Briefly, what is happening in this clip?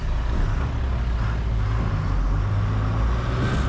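Tata 1613 truck's diesel engine running while driving, heard from the cab, its low drone shifting in pitch several times as revs change.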